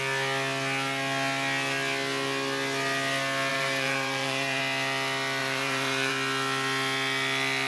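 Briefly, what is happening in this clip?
Holzmann HOB 305PRO jointer-thicknesser running in thicknessing mode, planing an oak board.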